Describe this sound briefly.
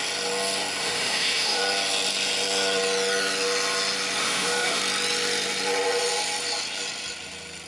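Vibrating plate compactor running steadily as it is walked over a fresh gravel path, its engine and vibrating plate compacting the stone.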